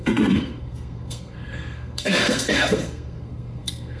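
A woman coughing with food in her mouth: one short cough about half a second in, then a louder double cough about two and a half seconds in.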